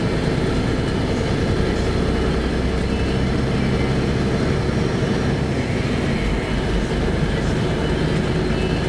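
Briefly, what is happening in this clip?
Steady engine and road noise of a moving vehicle cruising along a street, a constant low drone.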